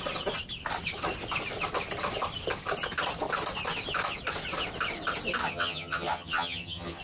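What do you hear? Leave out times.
Chickens clucking, with many quick clicking taps of a rooster's beak pecking feed from a metal tray.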